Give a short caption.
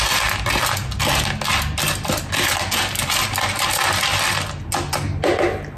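A knife stirring dry cat kibble mixed with wet food in a clear plastic tub.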